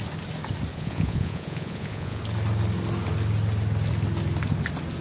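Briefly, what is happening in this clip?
Steady rain falling.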